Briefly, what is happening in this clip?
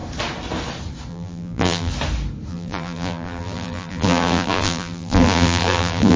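A large cardboard box holding a countertop air fryer oven being carried, set down on a kitchen counter and shifted into place.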